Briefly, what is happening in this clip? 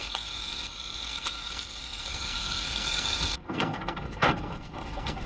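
Welding arc on stainless steel tubing: a steady buzzing hiss with a thin high whine, heard in two runs.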